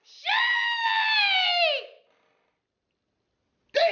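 A man's long, high-pitched excited scream, held for nearly two seconds and falling in pitch as it trails off.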